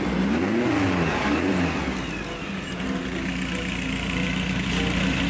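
Classic rally car's engine revved in three quick blips, then settling into a steady idle.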